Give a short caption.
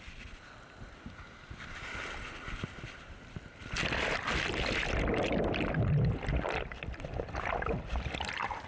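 Ocean surf breaking and washing over a GoPro action camera held at the waterline.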